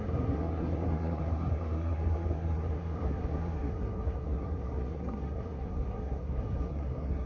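CSX diesel-electric locomotive's engine running, a steady heavy low rumble heard close up from the locomotive's side walkway. It eases slightly about halfway through.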